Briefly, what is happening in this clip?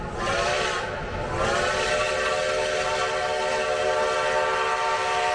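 Reading & Northern T-1 No. 2102's steam whistle blowing for the grade crossing: long blasts with a few short toots between, several notes sounding together as a chord.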